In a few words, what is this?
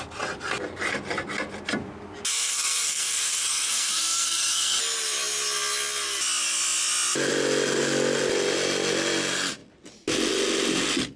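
circular saw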